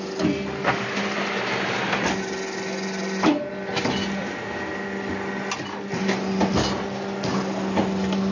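Hydraulic fly ash brick making machine running: a steady hum from its hydraulic power pack, with scattered metallic clanks and knocks from the press.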